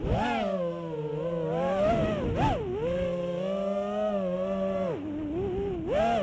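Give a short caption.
A 6-inch FPV quadcopter's Emax ECO II 2207 1900KV brushless motors spinning three-blade props, heard from the onboard camera as a loud whine whose pitch swoops up and down as the throttle is punched and chopped.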